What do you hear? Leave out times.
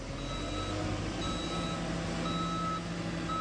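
JCB telehandler's diesel engine running and revving up and down as it moves round bales.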